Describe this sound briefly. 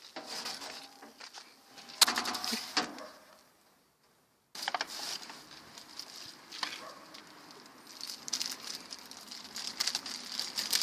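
Plastic packaging and paper rubbish crinkling and crushing as hands dig through a waste container.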